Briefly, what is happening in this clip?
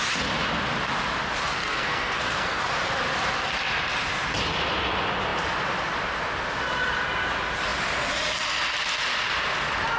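Ice hockey game sounds: skates scraping across the ice over steady arena noise.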